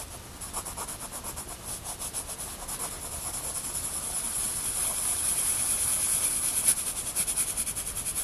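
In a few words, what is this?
pencil on paper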